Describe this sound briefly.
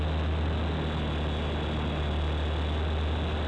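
Small electric RC helicopter (WLtoys V912) heard through its own onboard camera's microphone: a loud, steady drone of the spinning rotor and motor.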